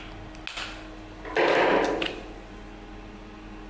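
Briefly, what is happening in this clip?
Marker pen on a whiteboard: a few faint sharp clicks as it taps and draws.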